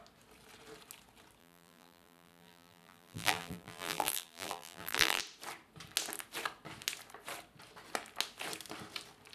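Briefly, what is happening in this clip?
Clear slime mixed with black eyeshadow and glitter being stretched, poked and pressed by hand, giving sticky popping and crackling clicks.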